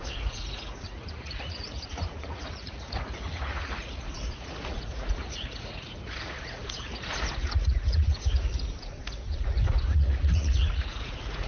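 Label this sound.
ambience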